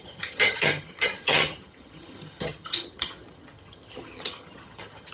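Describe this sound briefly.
Metal forks clinking and scraping against ceramic plates as two people eat momos: irregular sharp clinks.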